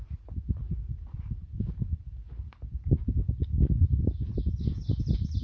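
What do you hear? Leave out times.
A hiker's footsteps on a dirt and leaf-litter forest trail, an irregular run of soft low thuds at walking pace.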